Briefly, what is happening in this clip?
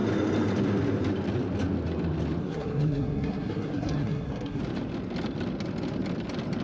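Wiegand Bobkart sled running down a stainless-steel trough track, its wheels rumbling with a steady drone.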